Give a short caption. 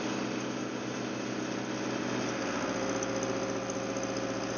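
Soil drill rig's engine running steadily.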